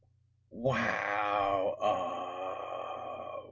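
A man's long, drawn-out vocal groan with a wavering pitch, starting about half a second in and lasting some three seconds with a brief break in the middle.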